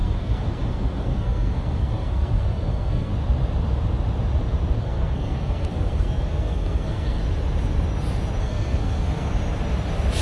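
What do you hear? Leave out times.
Heavy diesel truck running steadily with a low rumble.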